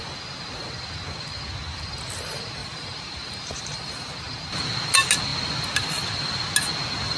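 Crickets chirping in a steady high trill. A little past halfway, a few sharp clinks of metal chopsticks against a metal bowl.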